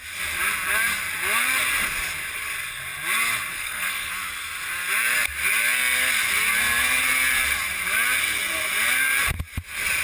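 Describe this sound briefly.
Polaris IQR race snowmobile's two-stroke engine revving up and dropping off again and again as the throttle is worked over a rough trail, over a steady rush of wind and track noise.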